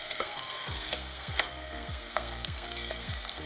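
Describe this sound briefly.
Chopped onions and green chillies sizzling in hot oil in a pressure cooker, stirred with a metal spatula that scrapes and clicks against the pot.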